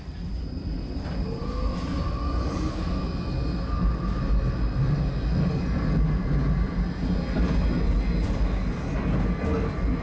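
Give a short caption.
Heard from inside a tram.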